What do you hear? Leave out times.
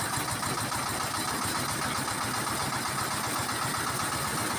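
Kirloskar 15 HP diesel engine running with a rapid, even chug.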